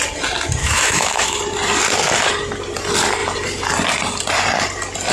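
Dry branches and leaves crackling and snapping irregularly as someone pushes through brush and moves branches aside.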